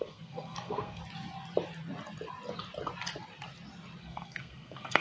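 Close-up wet eating sounds of ripe soursop pulp: lips smacking and mouth chewing soft, juicy flesh in many small irregular clicks, with one sharper click near the end.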